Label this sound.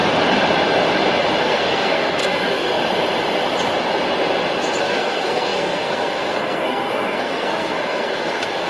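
traffic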